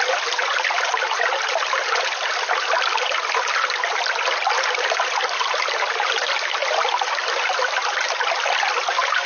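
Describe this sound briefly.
A small stream flowing over rocks: a steady wash of running water dotted with many small, quick splashes, with no deep rumble.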